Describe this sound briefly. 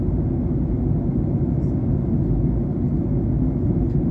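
Steady cabin noise of a Boeing 737-800 in flight: a deep, even rumble of the engines and rushing airflow heard through the fuselage, with a faint steady high whine over it.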